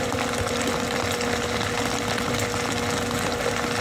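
An engine idling with a steady hum and a held low tone, with faint scattered ticks.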